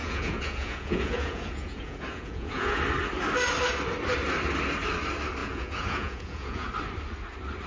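Boxcars of a freight train rolling past close by, steel wheels running on the rails in a steady noise broken by a few knocks.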